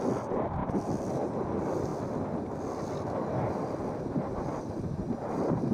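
Wind buffeting the microphone of a camera riding along on a moving mountain bike, a loud, steady, rough rush of noise.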